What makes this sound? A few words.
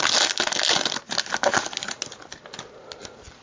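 card pack wrapper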